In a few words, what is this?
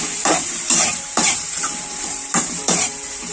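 stir-frying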